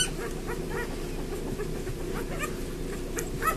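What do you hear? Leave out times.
Newborn Bernese Mountain Dog puppies, five days old, squeaking and whimpering as they jostle to nurse: many short high squeaks.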